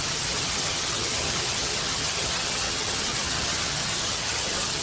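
Steady rushing hiss of water from a small garden waterfall and misting nozzles spraying fog.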